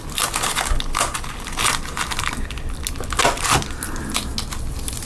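Plastic bag wrapping crinkling and taped packing being pulled open by hand, in a run of irregular sharp crackles, the loudest about three and a half seconds in.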